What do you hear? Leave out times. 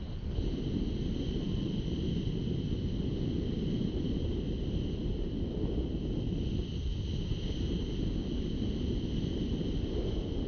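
Airflow rushing over the microphone in paragliding flight, a loud, steady, gusting wind noise, with a faint steady high-pitched whine above it.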